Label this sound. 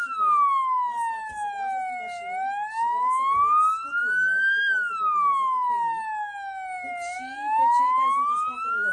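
police siren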